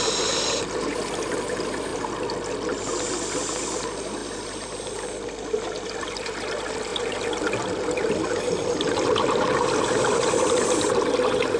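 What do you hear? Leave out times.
Scuba regulator breathing heard underwater.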